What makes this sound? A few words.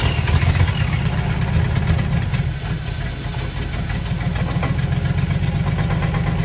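car engine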